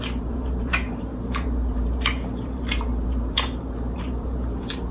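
Close-miked chewing of a mouthful of crispy, breaded deep-fried lobster tail: a small crunchy click with each chew, roughly one every two-thirds of a second, over a low steady hum.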